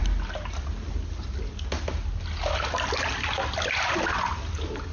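Bathwater in a bathtub, splashing and pouring as bath salts go into it. The noise swells about two and a half seconds in and fades about two seconds later.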